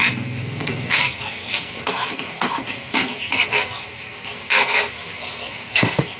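Metal spatula scraping and knocking against an aluminium wok as egg noodles are stirred and tossed, in short irregular strokes, over a light sizzle from the pan.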